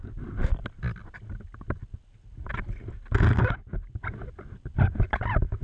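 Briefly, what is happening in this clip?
Water sloshing and gurgling around an action camera held at the surface and dipped underwater.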